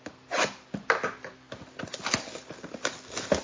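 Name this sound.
shrink wrap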